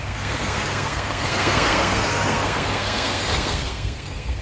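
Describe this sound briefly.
Sea waves washing onto the shore.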